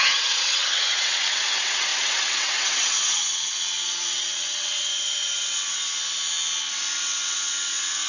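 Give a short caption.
Angle grinder with a cutoff wheel cutting through thick steel rebar.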